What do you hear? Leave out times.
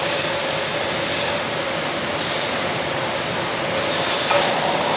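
McDonough band headrig and carriage sawing a log: a steady machine hum.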